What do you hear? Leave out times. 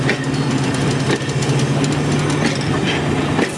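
A Class 55 Deltic diesel locomotive, with its twin Napier Deltic engines, hauls a train of coaches past.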